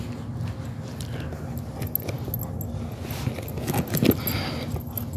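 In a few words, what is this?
dog tag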